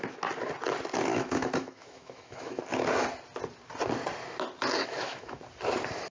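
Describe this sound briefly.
A cardboard shipping box being torn open by its pull strip and its flaps pulled back: several short bursts of tearing and rustling cardboard.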